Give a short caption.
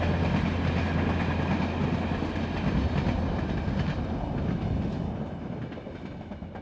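Adtranz DE2000 diesel locomotive hauling an InterCity train past.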